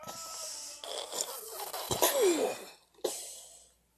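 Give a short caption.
A child blowing hard into a rubber balloon: several puffs of breath and rushing air.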